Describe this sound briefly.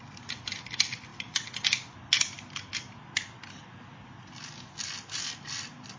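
Plastic Lego bricks clicking and rattling as they are pressed and snapped together by hand.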